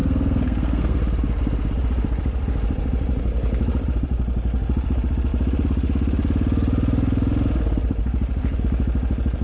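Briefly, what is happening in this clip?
Off-road motorcycle engine running steadily while riding along a gravel road, its note rising and dipping a little with the throttle.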